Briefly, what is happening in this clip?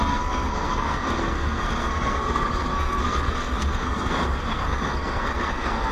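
Go-kart engine at racing speed heard from on board, its pitch climbing slowly along each straight and falling back for the corners, several times over, with a heavy low rumble underneath.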